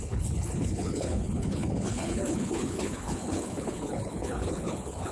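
Nilgiri Mountain Railway passenger train running along the track: a steady rumble from the coach, with irregular wheel clicks over the rail joints, heard through an open coach window.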